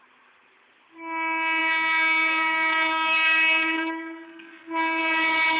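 WAP-4 electric locomotive's horn sounding two long blasts on one steady note, warning people at a level crossing. The first starts about a second in and lasts about three seconds; the second starts about five seconds in.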